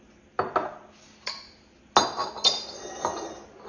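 Glass bottles clinking and knocking as they are handled and set down on a countertop: about six sharp clinks over three seconds, each ringing briefly, the loudest two a little past halfway.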